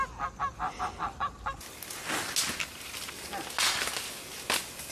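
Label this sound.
goose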